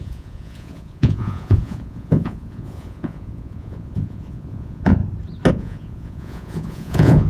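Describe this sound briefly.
Mercedes Sprinter's moulded cab headliner panel being handled and worked loose from the roof: irregular knocks, clicks and rattles of the trim.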